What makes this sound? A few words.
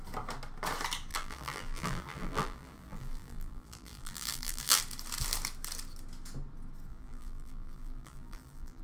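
card pack wrapper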